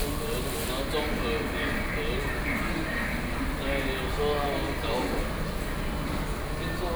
Touqianzhuang Station - Island platform
in the Touqianzhuang Station platform, Sony PCM D50 + Soundman OKM II